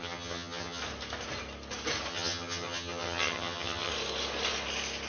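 Floor jack being worked and moved under the car: a dense, rapid run of metallic clicks and rattles that stops near the end.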